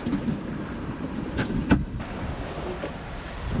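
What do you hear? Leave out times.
Wind buffeting the microphone over the wash of choppy sea around a small boat.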